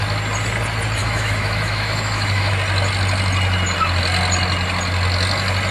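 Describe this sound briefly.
Diesel engines of a Kobelco excavator and dump trucks running at an earthworks site.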